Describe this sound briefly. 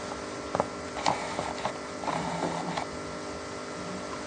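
Steady hum of running aquarium equipment, several fixed tones under a faint hiss.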